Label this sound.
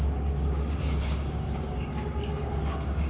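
rooster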